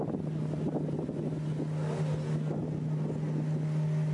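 Sassagoula River ferry boat's engine running steadily underway: a low steady drone whose hum grows fuller and clearer about two seconds in. Wind buffets the microphone.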